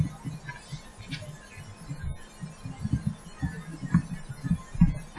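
Keyboard typing picked up as a run of dull, irregular low thumps, several a second, over a faint steady hum.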